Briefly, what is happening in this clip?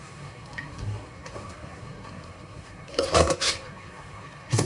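Kitchen knife cutting the head off a small common pandora on a wooden cutting board: soft wet cutting and small clicks.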